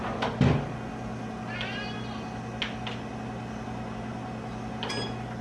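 A single clunk about half a second in as a tray of diced potatoes and peppers goes into a Ninja Foodi countertop air fry oven and its door shuts. A steady low appliance hum follows, with a few light clicks as the oven is set, and a short high beep near the end.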